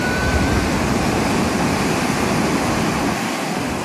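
Sea surf breaking and washing up over the sand: a steady rushing noise.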